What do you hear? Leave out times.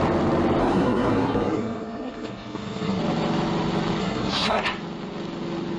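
Propeller aircraft engine droning steadily in flight, a low even hum with several pitched layers, heard on an old film soundtrack.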